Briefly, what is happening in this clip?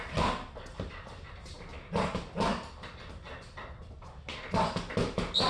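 Gloved punches thudding into a hanging heavy bag in irregular flurries of a few blows with short pauses between. Brief high squeaks sound between some of the punches.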